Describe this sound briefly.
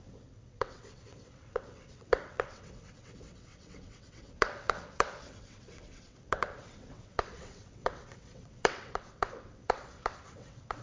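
Chalk writing on a blackboard: a string of sharp, irregular taps and short scratches as the chalk strikes and drags across the board.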